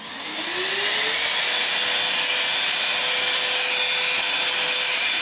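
LG CordZero cordless handheld vacuum cleaner switched on: its motor whine rises over about a second and a half as it spins up, then holds a steady high hum under a rush of sucked air while it picks up crumbs.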